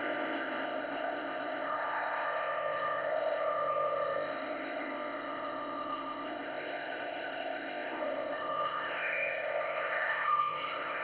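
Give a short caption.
CNC wood router cutting carved patterns into a wooden board. The spindle runs with a steady whine over an even cutting hiss, and short tones of different pitch come and go.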